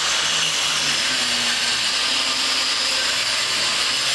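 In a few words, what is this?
angle grinder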